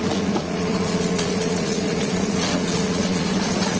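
Hitachi Zaxis hydraulic excavator running steadily with a constant low hum, while its concrete pulverizer crushes a brick wall, giving a few short sharp cracks.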